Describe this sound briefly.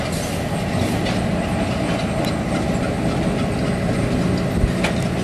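Freight train cars rolling past on the rails.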